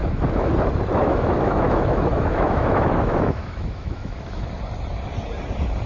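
Komatsu construction machine's diesel engine running steadily, with wind buffeting the microphone. The sound drops noticeably about three seconds in, leaving a quieter low rumble.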